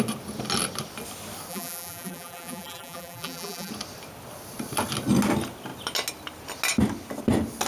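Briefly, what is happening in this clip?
Steel C-clamp screw being turned on a brake caliper, a run of small clicking and rubbing noises from the thread.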